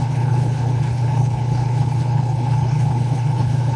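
Steady low machine hum with a faint hiss above it, unchanging throughout.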